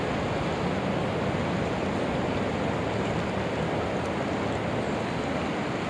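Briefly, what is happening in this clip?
Steady rush of a flowing river's current mixed with wind, an even noise with no distinct events.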